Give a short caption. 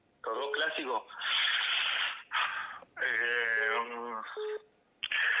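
A man's voice coming through a telephone line, thin and cut off at the top, in short hesitant stretches with brief pauses between them, with some hiss on the line.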